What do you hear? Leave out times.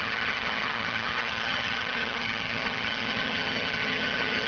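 Homemade single-seat helicopter running steadily in flight, its engine and rotor making a continuous drone.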